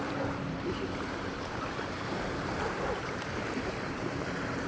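Steady open-air noise of lake water and wind in the shallows. A faint steady hum dies away about one and a half seconds in.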